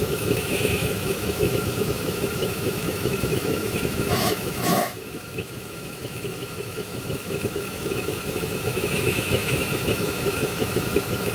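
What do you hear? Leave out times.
Steady hiss of a miniature steam locomotive being fired on a butane gas burner.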